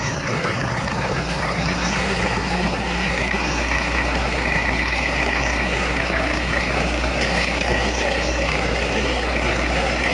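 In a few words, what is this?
bus engine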